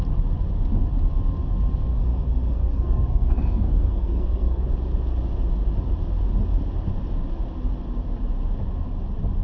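Steady low rumble of a car driving on a wet road, heard from inside the cabin: engine and tyre noise, with a faint thin steady whine in the first half.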